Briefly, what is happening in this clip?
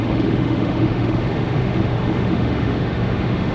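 Steady low droning hum of a machine running, even throughout.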